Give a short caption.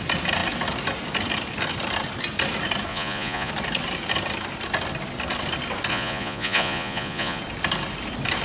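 Hand-cranked geared drawing machine spinning: its metal gears rattle and click unevenly against a large toothed ring gear while its pens run over the paper.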